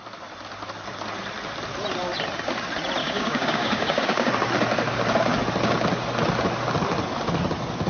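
Gauge 3 model of a Stanier 'Black Five' 4-6-0 steam locomotive with coaches running along a raised garden track, its wheels clattering rapidly over the rails. The sound grows louder as the train nears and is loudest about five seconds in.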